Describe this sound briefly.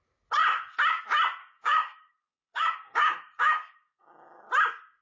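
Pomeranian barking: short, sharp, high barks in quick runs of two to four, repeated again and again.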